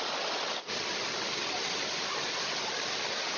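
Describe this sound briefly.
Rushing water of a waterfall and a stream cascading over rocks, a steady hiss-like rush.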